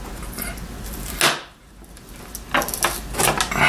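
One sharp knock about a third of the way in, then a run of lighter taps and clatter from wooden-handled sculpting tools being handled and set down on a wooden work board.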